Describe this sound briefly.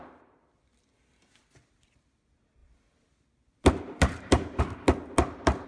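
A hammer striking an old smartphone lying on a concrete floor.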